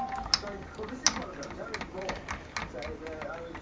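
Old steel strings being taken off an electric guitar: irregular clicks and ticks as the slack strings rattle against the frets, nut and tuning pegs.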